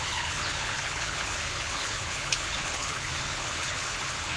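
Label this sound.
ambience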